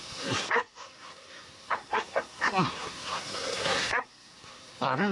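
Dog whimpering and yelping in short calls, two of them sliding steeply down in pitch. A wavering, drawn-out whine starts near the end.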